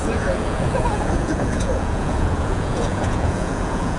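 City street noise: a steady traffic rumble with indistinct voices mixed in.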